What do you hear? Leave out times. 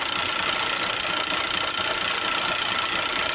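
Metal lathe running steadily with a high whine and gear noise while the cutter is fed slowly into square key stock in the four-jaw chuck, taking an interrupted cut off its corners to turn it round.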